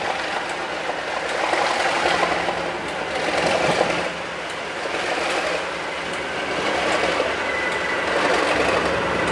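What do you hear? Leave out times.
English Electric Class 37 diesel locomotive D6729 running as it draws up close, its V12 engine growing steadily louder.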